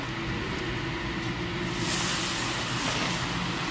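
Bus wash spraying a Neoplan trolley bus, over a low steady machinery hum. About two seconds in, a loud hiss of water jets starts and keeps going.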